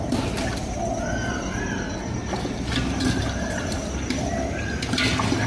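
Outdoor ambience of short bird calls over a steady background, broken by three sharp knocks from the man working in the wet mud, the loudest about five seconds in.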